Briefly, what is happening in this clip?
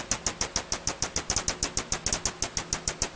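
Ussuri bat echolocation calls made audible.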